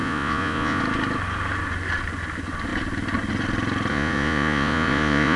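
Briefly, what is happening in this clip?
Single-cylinder four-stroke engine of a 125cc pit bike running while ridden.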